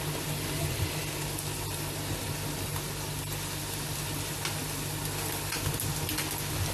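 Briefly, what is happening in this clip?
French toast slices sizzling steadily as they fry in a frying pan.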